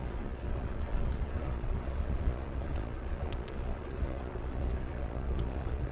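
Wind buffeting a moving camera's microphone during a ride along a paved path: a steady, uneven low rumble. A few faint ticks come through in the middle.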